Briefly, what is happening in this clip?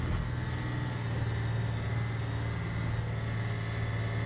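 Yamaha UF-30 boat's engine running steadily under way, a constant low drone heard inside the wheelhouse.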